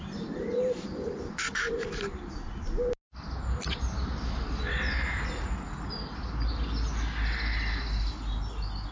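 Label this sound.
bird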